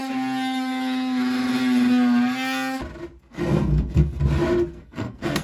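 Ryobi cordless oscillating multi-tool running at a steady, even pitch as its blade cuts cabinet plywood, stopping abruptly about three seconds in. Then a run of irregular wooden knocks and rubbing as a loosened plywood cabinet panel is pushed and worked free.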